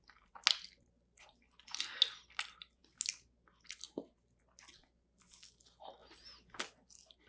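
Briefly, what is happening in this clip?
Close-miked eating of cream-filled macarons: irregular sharp crunches as the shells are bitten and broken, with softer, wet chewing between them.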